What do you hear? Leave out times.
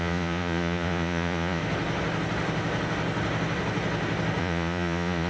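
Aerosol spray can hissing in one long continuous spray onto a motorcycle's front sprocket and drive chain, cleaning off grime, over a steady low hum.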